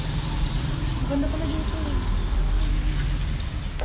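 A steady low rumble, with a faint voice heard briefly between about one and two and a half seconds in.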